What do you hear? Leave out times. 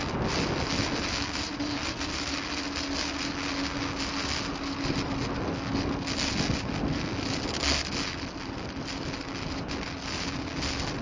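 Wind and road rumble on the microphone of a camera riding on a moving bicycle, with occasional knocks from the bike over the pavement and motor traffic running alongside.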